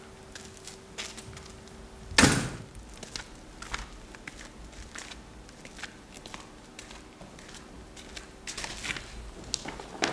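A single heavy thud about two and a half seconds in, among scattered light knocks and footsteps on a wooden stage floor, over a faint steady hum. Near the end the knocks come thicker, as a case is handled.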